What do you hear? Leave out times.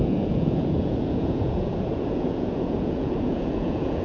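Surf breaking and shallow water washing over a pebbly shore, a steady wash of noise, with wind rumbling on the microphone.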